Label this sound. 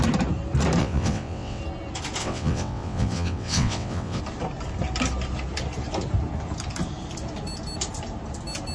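clinic equipment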